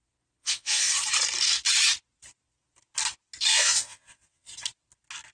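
Original factory plastic shrink-wrap being torn open on a sealed LP record sleeve: one long tear about half a second in, then several shorter tears and rustles.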